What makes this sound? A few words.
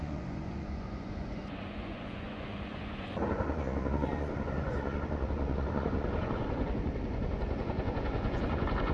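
helicopter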